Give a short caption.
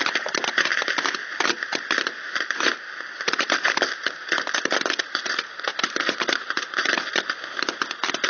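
Ground fountain firework burning.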